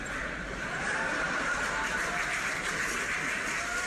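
Studio audience applauding and cheering on a television talk show, played through the TV's speakers and picked up by a phone; a steady, dense crowd noise with no clear words.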